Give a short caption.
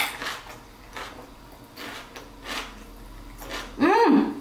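Close-miked chewing of a bite of shrimp, sausage and cucumber: scattered wet clicks and crunches.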